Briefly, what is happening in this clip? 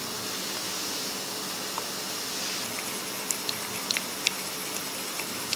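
A few light clicks and taps from a plastic sample cup and dropper bottle being handled, over a faint steady background hum.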